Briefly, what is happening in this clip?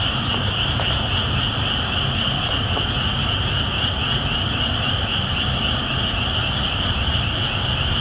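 Frogs calling in a dense, unbroken night chorus from the reservoir.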